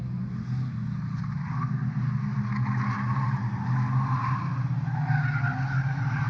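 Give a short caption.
Several Caterham race car engines running at once as a pack laps the circuit, the engine notes rising and falling in pitch as they accelerate and lift off.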